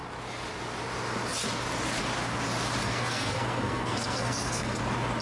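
Whiteboard eraser wiping across the board in several strokes, then a felt marker ticking and squeaking on the whiteboard as writing starts about three and a half seconds in, over a steady low hum.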